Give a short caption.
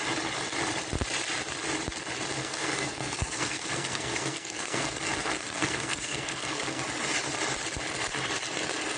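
Stick-welding arc of an E6010 electrode crackling steadily while an overhead root pass is run.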